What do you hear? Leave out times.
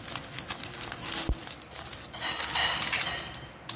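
Black plastic mailer bag wrapped in tape crinkling and rustling as it is handled and cut open with a snap-off utility knife, with scattered sharp clicks and taps.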